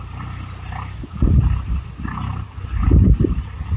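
Swaraj tractor's diesel engine running steadily at a distance as it pulls a cultivator, with wind buffeting the microphone in gusts about one and a half seconds in and again around three seconds in; the gusts are the loudest sound.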